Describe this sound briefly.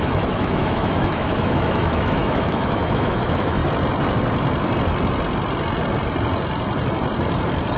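Steady, loud rumble of tyre and road noise picked up by a bicycle-mounted camera, shaking as the bike rolls over rough, patched asphalt.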